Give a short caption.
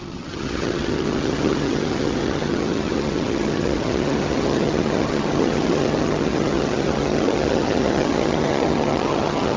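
Rough sea surf breaking and washing up a sandy beach.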